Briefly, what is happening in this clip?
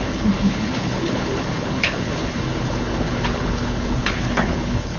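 Hotteok frying in hot oil on a griddle, a steady sizzle, with a few sharp clicks of metal tongs as the pancakes are lifted onto a perforated steel draining rack.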